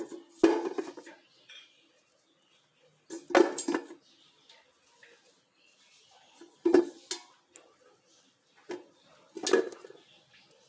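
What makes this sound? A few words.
cooking pot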